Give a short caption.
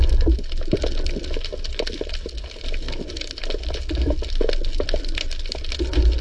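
Underwater ambience heard through a camera in a waterproof housing: a low muffled rumble of moving water with dense crackling clicks.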